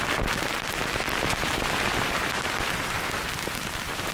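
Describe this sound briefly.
Rain ambience opening a lofi hip-hop track: a steady hiss of rain with scattered sharp drops and crackles.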